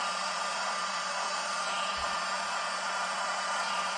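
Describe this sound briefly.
Hair dryer running steadily close to the surface, an even rush of air over a low hum. It is blowing wet acrylic paint outward across a tile to spread it into a bloom.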